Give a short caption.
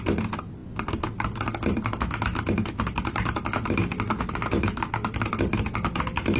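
Fast, continuous typing on an Akko 3068 mechanical keyboard fitted with Tealios linear switches.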